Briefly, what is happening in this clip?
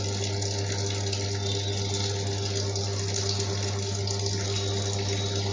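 Electric water-pump motor humming steadily with a low, even drone, over water churning with the foamy wash in a top-load washing machine tub.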